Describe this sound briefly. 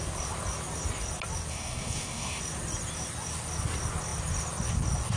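Insects, crickets or similar, calling steadily with a high, rapidly pulsing trill.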